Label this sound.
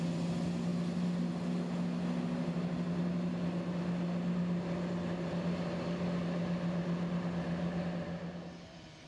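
diesel train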